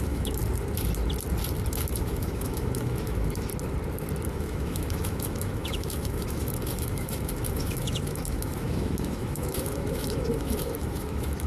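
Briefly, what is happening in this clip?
A flock of European greenfinches feeding on seed on the ground: many quick, sharp clicks and crackles of beaks pecking and husking seed, with a few short bird calls.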